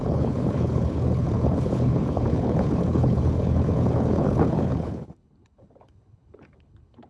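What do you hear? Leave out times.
Small 2-horsepower outboard motor running steadily, pushing a mini boat along.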